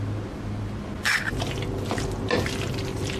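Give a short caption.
A metal fork clinking and scraping against a ceramic bowl while eggs are mixed into a soft vegetable filling.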